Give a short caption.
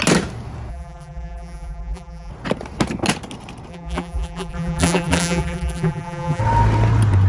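Scattered metal clicks and clinks of a small ratchet, nuts and cable terminals being worked on a winch control box's terminal studs.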